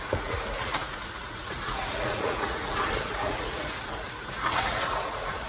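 A wooden spoon stirring thick vegetable okra soup in a metal pot: soft wet mixing, with a few light knocks of the spoon against the pot.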